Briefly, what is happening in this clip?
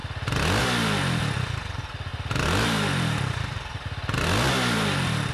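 Honda CB190SS's single-cylinder engine heard at the exhaust silencer: it idles steadily.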